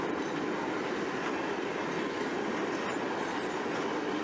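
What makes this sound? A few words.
freight train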